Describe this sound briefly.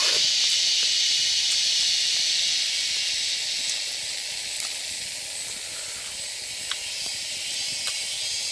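Forest insects buzzing in a high, continuous drone.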